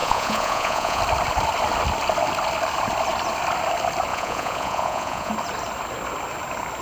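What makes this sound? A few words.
waterfall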